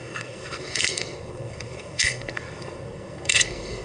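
Stanley FatMax retractable utility knife having its blade changed: three short metallic clicks as the blade carrier is slid and a new blade is seated. The sharpest click comes a little past halfway.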